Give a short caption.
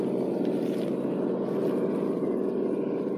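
6x6 Unimog's engine running steadily at a constant pitch.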